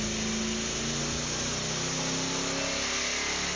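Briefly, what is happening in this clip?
Holden 308 V8 with a 286 cam running on an engine dyno.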